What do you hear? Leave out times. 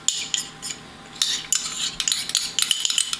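A metal spoon clinking and scraping against a sauce bottle and the rim of an aluminium pot while oyster sauce is spooned out: about a dozen irregular light clinks.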